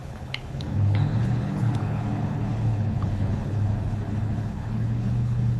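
A low, steady machine hum that swells about a second in and again near the end, with a few faint clicks in the first second and a half.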